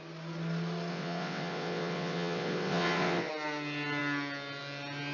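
Benchtop thickness planer running with a steady motor whine and hiss. About three seconds in, a board enters the cutterhead with a burst of cutting noise, and the motor's pitch drops under the load and then climbs back.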